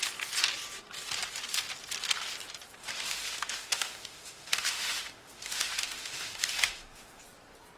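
Newspaper pages rustling and crinkling as a broadsheet is opened out and its pages turned, in a run of irregular rustles that stops about six and a half seconds in.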